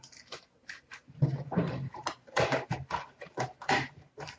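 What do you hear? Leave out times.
Irregular rustling, crinkling and light knocks of cardboard card boxes and packaging being handled, in short bursts.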